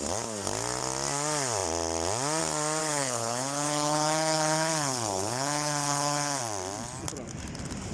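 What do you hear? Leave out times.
Two-stroke chainsaw cutting a log.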